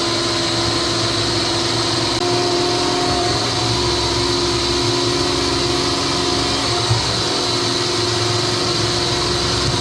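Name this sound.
drain cleaner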